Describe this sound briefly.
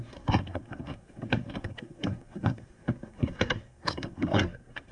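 Irregular metal clicks and knocks from a snowmobile chaincase being put back together by hand, as the chain, gears and side cover knock against each other while the cover is worked into place.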